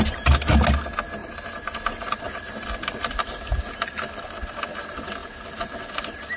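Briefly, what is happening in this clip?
Knocks and clatter of gear being handled in a small fishing boat during net fishing.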